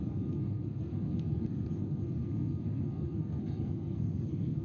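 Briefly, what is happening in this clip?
Steady cabin noise inside a Boeing 777-300ER on approach to landing: a deep, even rush of airflow and its GE90 engines, with a thin steady whine above it and a few faint ticks.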